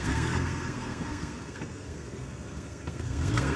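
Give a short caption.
Car engine revving up and down, several separate engine clips edited together.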